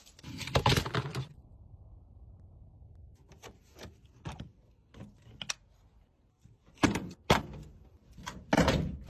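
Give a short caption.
Clanks, knocks and rattling of tools, bolts and metal panels as a van's interior is taken apart.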